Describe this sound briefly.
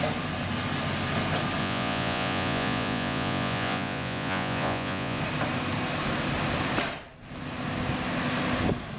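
John Deere 330C LC excavator's six-cylinder diesel engine running loudly, with scattered knocks and clanks from the machine.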